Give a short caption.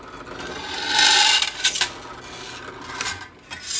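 Bench drill press boring holes in a thin steel plate.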